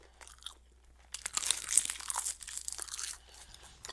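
Close-miked crisp crackling and crunching of a sheet of roasted seaweed being bitten and chewed, densest from about one and a half seconds in until about three and a half seconds.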